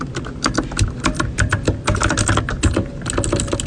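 Typing on a computer keyboard: quick, irregular keystrokes, with a short pause about three seconds in before they resume.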